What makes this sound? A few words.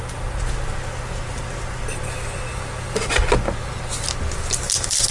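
card pack wrapper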